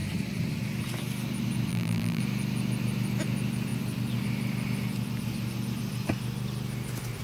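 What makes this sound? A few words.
engine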